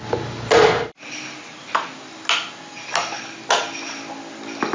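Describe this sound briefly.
Wooden panels of a hand-carved model car knocking as they are handled.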